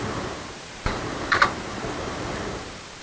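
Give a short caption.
Computer keyboard typing, faint.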